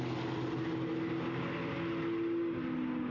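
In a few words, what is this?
race car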